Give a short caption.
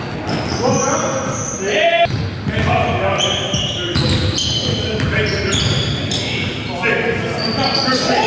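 Live basketball game sound in a large gym: a basketball bouncing on the court, sneakers squeaking on the floor and players shouting, all echoing off the hall.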